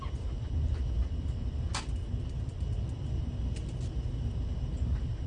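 Steady low rumble of a ship's engine and machinery carried through the cabin, with scattered light clicks and one sharp tick about one and a half seconds in as the metal rod sections and reel of the kit are handled.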